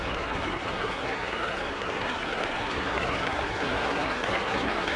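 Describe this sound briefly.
Surf washing up a sandy beach: a steady rush that grows slowly louder.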